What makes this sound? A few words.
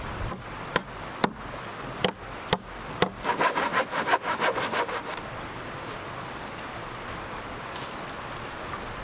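handsaw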